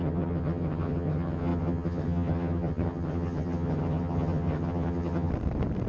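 Wind buffeting a microphone mounted on the outside of a moving safari 4x4, with the vehicle's running noise underneath: a loud, steady rumble.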